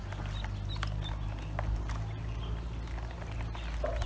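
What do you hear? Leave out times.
Ducklings peeping in short high chirps while their bills click and tap on a plastic feed basin.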